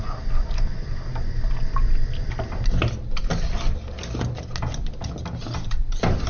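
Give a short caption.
A whisk stirring thick milk custard in an enamel pot as it cooks.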